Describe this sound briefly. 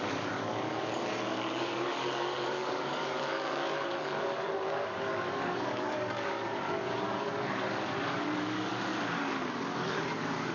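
Engines of open-wheel modified race cars lapping an oval track, their pitch repeatedly rising and falling as the cars pass and go through the turns.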